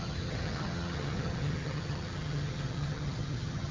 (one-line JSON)
{"title": "舊社公園, Zhongli Dist., Taoyuan City - Small park", "date": "2017-07-28 07:53:00", "description": "in the Park, Cicada cry, birds sound, traffic sound, ambulance", "latitude": "24.95", "longitude": "121.22", "altitude": "135", "timezone": "Asia/Taipei"}